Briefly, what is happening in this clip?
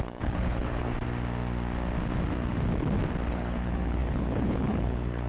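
FPV quadcopter's electric motors and propellers running, whining and rising and falling in pitch as the throttle changes, over a steady buzz.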